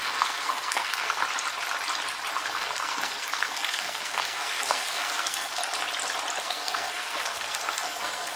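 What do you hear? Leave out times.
Food sizzling steadily in hot oil in a frying pan, with a dense fine crackle.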